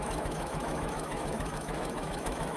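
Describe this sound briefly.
1922 International 10-20 Titan tractor's two-cylinder kerosene engine running under load as the tractor drives along, with a fast, even stream of exhaust beats.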